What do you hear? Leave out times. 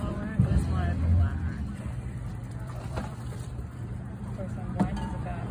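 A few sharp knocks of metal aerosol spray cans being picked up and set down on a table, over a steady low rumble and distant voices.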